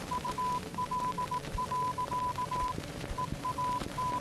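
Morse-code-style beeping: a single high tone keyed on and off in short and longer pulses at uneven spacing, over radio-like hiss with scattered crackling clicks.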